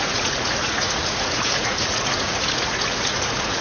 June evening rain showers, recorded in a covered section of an alley on Hamtramck's south side. I only used a Tascam DR-07 with wind screen attached to a tripod. No thunder in this one, just nice soothing rain splashing into puddles.
Hamtramck, MI, USA, 16 June 2015